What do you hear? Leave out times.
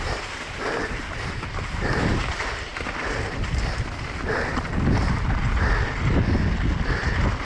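Mountain bike riding fast downhill on loose gravel and dirt: wind buffeting the microphone over tyres rolling on the stones and the bike rattling on the rough track.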